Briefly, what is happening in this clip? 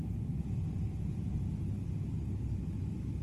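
Boeing 777-300ER cabin noise.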